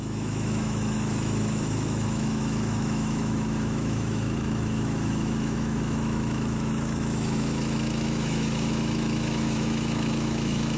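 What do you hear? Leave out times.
A karakat's small engine running steadily under way, towing a loaded trailer over grass.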